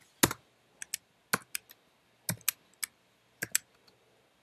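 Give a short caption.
Keystrokes on a computer keyboard: about a dozen separate key clicks, irregularly spaced with short pauses between them.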